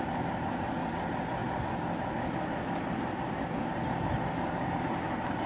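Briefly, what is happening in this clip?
A motor vehicle engine idling steadily nearby.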